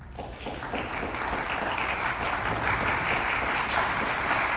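Audience applauding. The clapping starts about half a second in and builds to steady applause within a couple of seconds.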